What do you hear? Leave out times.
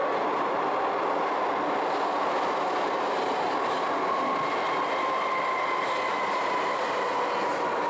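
MTR Island Line M-Train (Metro-Cammell electric multiple unit) running through a tunnel, heard from inside the car: a steady rumble of wheels on rail with the traction motors' whine.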